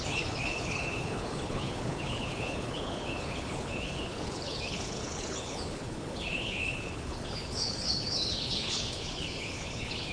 Missouri, USA - Two cows and birds in the woods in Missouri
Encounter with two cows in the wood in Missouri, USA. Birds are singing. Sound recorded by a MS setup Schoeps CCM41+CCM8 Sound Devices 788T recorder with CL8 MS is encoded in STEREO Left-Right recorded in may 2013 in Missouri, USA.